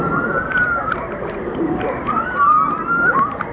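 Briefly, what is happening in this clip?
Pool water sloshing and splashing right against a camera held at the water's surface, with many small splashing ticks and faint distant voices.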